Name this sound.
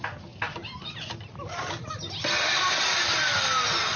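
power tool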